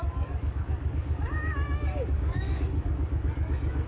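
Distant people's voices, one calling out about halfway through, over a steady low rumble.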